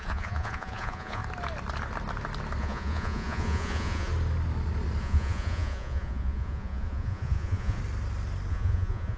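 Roadside spectators clapping as racing cyclists pass, then a race motorcycle and team cars carrying spare bikes on roof racks drive by, their engines and tyres building to their loudest about four and a half seconds in.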